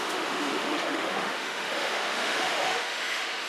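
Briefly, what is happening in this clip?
Hong Kong double-decker electric tram running along its street tracks, heard from the upper deck: a steady rattling rumble of the car.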